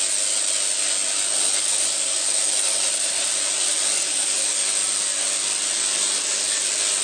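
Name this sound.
Tesla coil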